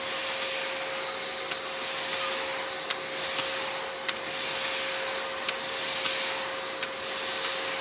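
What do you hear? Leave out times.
Craftsman vacuum running steadily with a constant motor whine, its floor tool drawn back and forth over carpet so the suction noise swells and fades with each stroke.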